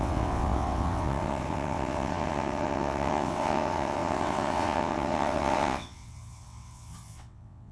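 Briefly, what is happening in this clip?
Handheld blowtorch flame running with a steady hiss as it is played over wet oil paint.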